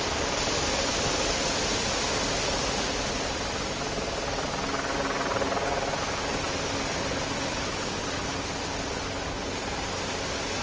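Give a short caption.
Jets of a large plaza fountain splashing into its basin: a steady rushing hiss of falling water.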